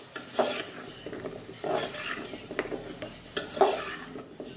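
Metal spoon stirring and scraping drumstick pieces, onion and tomato around a metal pot as they sauté, with oil sizzling under it. The scrapes come irregularly, several a few times in, the loudest a little before four seconds in.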